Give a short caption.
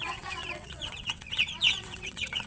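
A flock of young chicks peeping nonstop.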